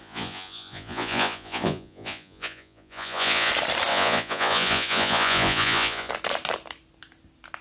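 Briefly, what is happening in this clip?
Crinkling and crumpling, as of packaging being handled, in irregular bursts with two longer, louder stretches.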